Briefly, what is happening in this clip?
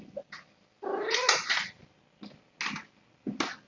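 Cats mewing: a run of a dozen or so separate mews and short squeaks, each rising and falling in pitch, at irregular gaps.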